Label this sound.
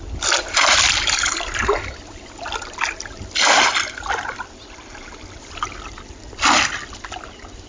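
water splashing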